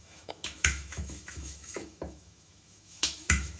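Wooden rolling pin rolling dough on a marble board, knocking and clacking against the stone in a run of irregular sharp taps, the loudest about a second in and again near the end.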